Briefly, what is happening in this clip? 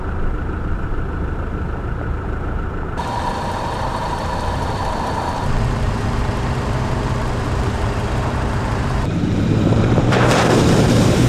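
Off-road 4x4 vehicles driving on dirt tracks: engine note rising and falling under a loud rush of tyre and wind noise, in several short clips cut together with abrupt changes.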